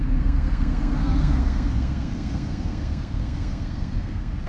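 Heavy diesel truck idling: a steady low rumble, with a brief hiss about a second in.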